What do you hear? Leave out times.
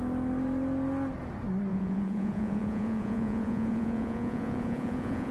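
Citroen C1 engine heard from inside the cabin under hard acceleration, its pitch climbing steadily through each gear. There are three quick drops in pitch for gear changes.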